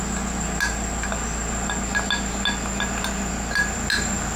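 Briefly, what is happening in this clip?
Light clinks and taps on a glass mixing bowl as flour is tipped in from a cup: a dozen or so sharp, irregular ticks with a brief ring.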